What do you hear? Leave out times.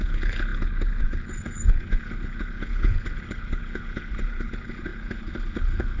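Trials motorcycle engine running at low revs as the bike rolls over a bumpy dirt track, with rapid knocks and rattles from the bike and a few brief louder surges.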